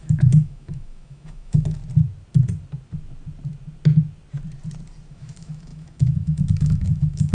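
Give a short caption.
Typing on a computer keyboard.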